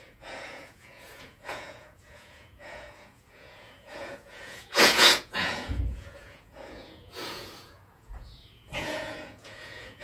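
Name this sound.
breathing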